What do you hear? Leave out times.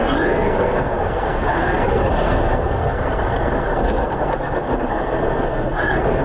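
Electric motors of RC monster trucks whining up and down in pitch as the throttle is worked, over a loud, steady rumbling noise.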